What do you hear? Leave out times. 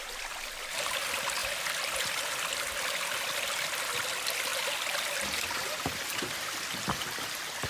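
Shallow creek water trickling and babbling over a pebble bed, close to the microphone.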